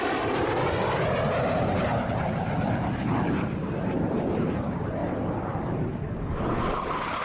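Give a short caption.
Northrop F-5N Tiger II jet fighters, twin J85 turbojets, flying passes overhead.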